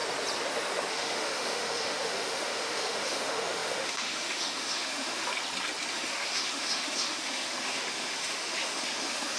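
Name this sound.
stream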